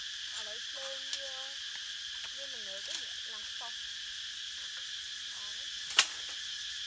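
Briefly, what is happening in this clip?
Steady chorus of forest insects, a high drone that runs throughout, with a few sharp knocks.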